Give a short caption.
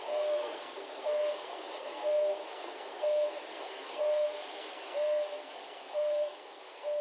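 A repeated hooting call.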